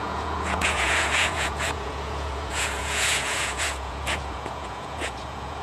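Rubbing and scraping handling noise from a handheld camera, in a few short rough bursts with small clicks, over a steady low hum.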